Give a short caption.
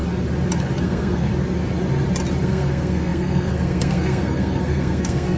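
Saucepan of water at a rolling boil on a gas burner, giving a steady bubbling rumble, with metal tongs clicking against the pot a few times as linguine is stirred.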